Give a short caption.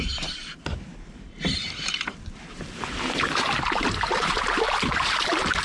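A spinning reel winds in short bursts.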